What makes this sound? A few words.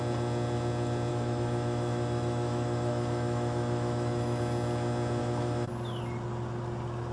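hum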